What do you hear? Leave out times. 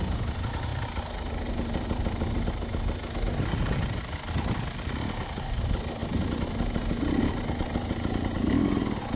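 Husqvarna dirt bike engine running under way, its note swelling and dropping again and again as the throttle is opened and closed.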